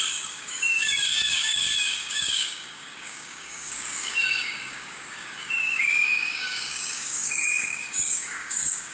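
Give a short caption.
Several birds calling, with many short, high chirps and trills overlapping one after another.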